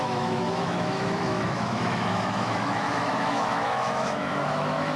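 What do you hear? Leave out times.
Two short-track race trucks running flat out side by side, their engines loud and steady, with the engine pitch dipping and climbing as they go through the corners.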